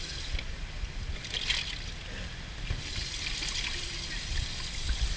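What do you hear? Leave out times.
Water splashing and trickling as bass are lifted out of a boat's livewell into a weigh bag, with a few brief scratchy splashes over a soft steady background.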